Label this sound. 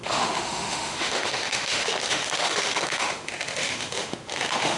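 paper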